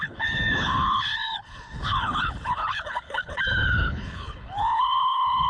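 Two women screaming and shrieking with laughter as the slingshot ride flings them through the air, in a run of high-pitched shrieks. Near the end comes one long scream held on a steady pitch.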